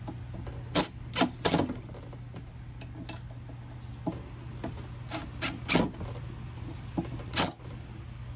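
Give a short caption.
Sharp clicks and knocks from a metal turbine cabinet and hand tools being handled on a wooden workbench: about a dozen.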